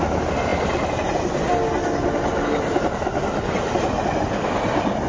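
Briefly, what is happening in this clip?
Amtrak Pacific Surfliner passenger train sounding its horn in two long blasts as it approaches.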